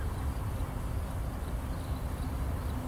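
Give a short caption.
Steady low rumble and hiss of ambient sound.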